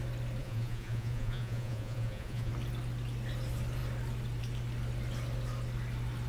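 Reef aquarium water trickling and splashing, with a steady low hum underneath.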